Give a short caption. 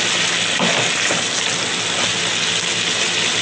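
Chicken pieces and fresh fenugreek (methi) leaves sizzling in a frying pan while a spatula stirs them, with scattered scrapes and taps against the pan.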